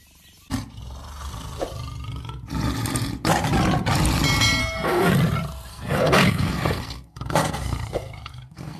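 Tiger roaring and growling in several long, loud bouts, starting about half a second in and cutting off abruptly just before the end.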